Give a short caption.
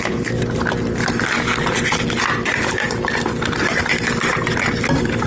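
Clicking and clattering of small plastic pieces being handled: Mini Brands toy capsule shell halves and miniatures.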